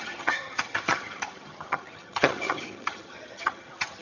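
A table tennis rally: a celluloid ball clicking sharply off rubber-faced bats and the tabletop, two to three hits a second at an uneven pace.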